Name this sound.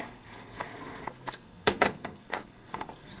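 socket wrench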